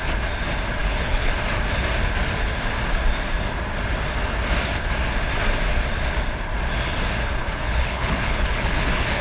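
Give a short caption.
Wind rushing over the microphone of a camera on a moving road bicycle, with the tyres humming on asphalt.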